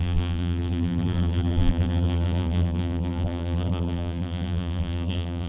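Steady low rumble and rushing noise of a ship driving through heavy storm seas, with wind and breaking waves over the bow.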